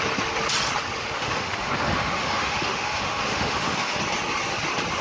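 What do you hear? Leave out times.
Passenger train running at speed, heard from an open coach door: a steady rush of wheel-and-rail noise and wind.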